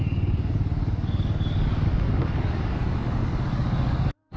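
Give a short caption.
Ride noise from a moving vehicle in city traffic: a steady low engine drone and wind rumble that flutters quickly.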